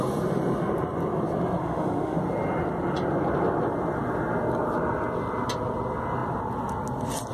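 A continuous rushing roar with no clear pitch, steady in level throughout, with a few faint ticks.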